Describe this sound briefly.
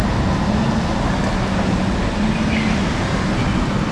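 Steady rumble of city traffic and road noise picked up by a camera on the handlebars of a moving electric scooter.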